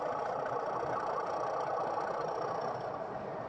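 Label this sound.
model locomotive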